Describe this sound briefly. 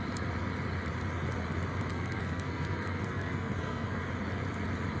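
Propane weed-burner torch running under a stack of split firewood in a steel fire pit, a loud steady rushing flame noise as it lights the fire. A few faint ticks sit over it.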